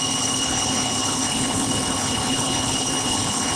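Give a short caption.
Pressure washer running with a steady high whine while its jet sprays against house siding.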